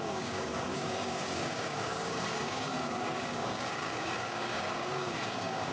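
A pack of non-wing sprint cars racing, their V8 engines running loud and steady together. Several engine notes overlap and rise and fall in sweeps as the cars throttle through the turns and pass by.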